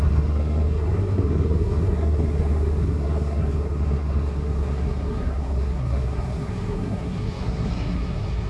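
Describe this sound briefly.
A truck driving, its engine and road noise heard from inside the cab.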